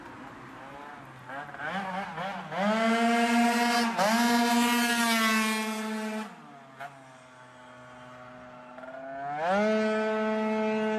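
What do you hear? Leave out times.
Beta Ark scooter's two-stroke Minarelli engine with a 70 cc Malossi cylinder and Malossi exhaust, pulled at full throttle on a test run.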